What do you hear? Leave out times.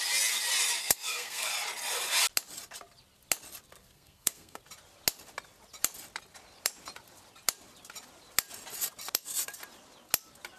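Sledgehammer blows on a hot steel chainsaw guide bar at the anvil, struck onto a handled set tool held on the steel.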